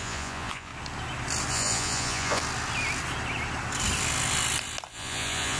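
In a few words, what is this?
baseball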